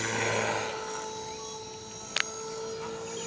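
Align T-Rex 450 electric RC helicopter running on the ground, its motor and spinning rotor giving a steady tone, with one sharp click about two seconds in.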